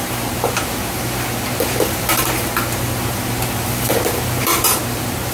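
A metal spoon clinking and scraping against a plate in a scatter of separate strikes, the loudest about four and a half seconds in, over a steady low hum.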